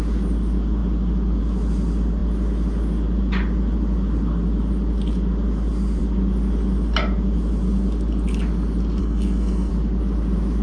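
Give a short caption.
A few faint, short clicks and knocks from an engine hoist's load-leveler crank being turned by hand under a heavy engine, over a steady low hum.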